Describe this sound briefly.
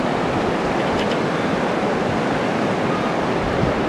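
River rapids rushing steadily over rocks: a loud, even roar of white water.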